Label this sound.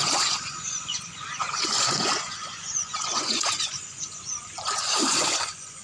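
wading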